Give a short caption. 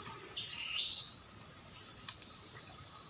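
Steady shrill drone of a tropical forest insect chorus.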